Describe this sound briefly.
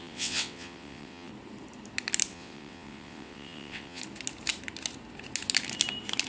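Cadbury 5 Star 3D bar being broken apart by hand.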